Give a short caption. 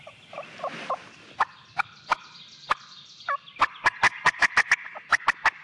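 Wild turkey gobbling over and over, loud, in runs of rapid rattling notes.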